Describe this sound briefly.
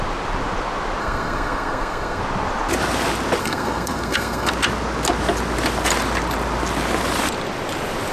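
Metal clinks and rattles from a lightweight Trail Jack motorcycle stand being handled and set against a motorcycle's rear swingarm.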